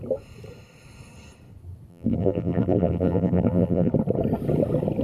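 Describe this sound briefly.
Scuba diver breathing through a regulator underwater.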